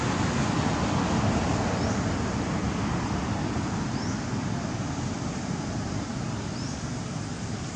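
Steady rushing outdoor background noise that eases slightly in level, with a faint short high chirp repeating about every two seconds.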